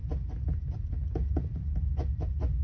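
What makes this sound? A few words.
felting needle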